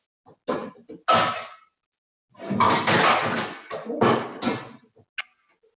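A pot being fetched from a kitchen cupboard: a few separate clatters and bangs of a cupboard door and cookware, the longest run of them about two and a half to three and a half seconds in.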